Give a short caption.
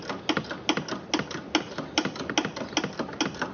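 Ratcheting wrench clicking in a fast, even run as it tightens the nut on a new sway bar link.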